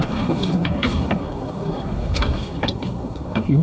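Door of a 1966 Volkswagen Beetle being opened by hand: a sharp latch click at the start, then a few light clicks and knocks as it swings open.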